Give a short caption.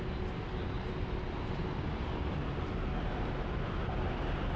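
Road traffic on a city street.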